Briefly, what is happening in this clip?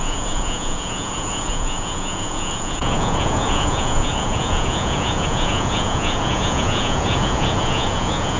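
Night-time insect chorus.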